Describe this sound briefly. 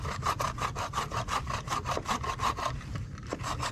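Hand saw cutting through wood in quick, even back-and-forth strokes.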